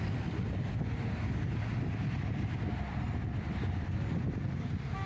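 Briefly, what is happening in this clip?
Road traffic passing below on a multi-lane boulevard: a steady rumble of truck and car engines and tyres.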